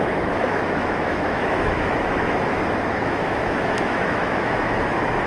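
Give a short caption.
Fast river whitewater rushing over rocks in a steady, loud wash.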